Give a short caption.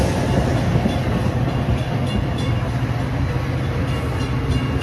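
Metra diesel-hauled commuter train pulling in and coming to a stop.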